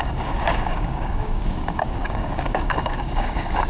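Clear plastic clamshell packaging being handled and pulled open: light crinkling with a few sharp plastic clicks, the loudest about two seconds in and again a moment later.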